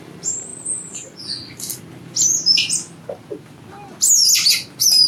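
Short, high-pitched chirping calls from an animal, a scattered run of them in the first half and two louder ones near the end.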